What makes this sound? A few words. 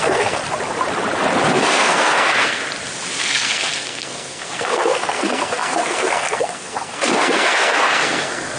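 waves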